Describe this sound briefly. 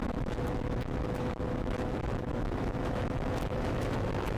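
Motorcycles riding in a group at a steady cruise: a constant engine note with road and wind noise.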